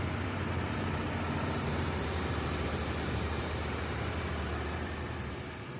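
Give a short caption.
Kohler 1500REOZDC diesel generator set's MTU 12V4000 V12 diesel engine running steadily inside its sound-attenuated enclosure.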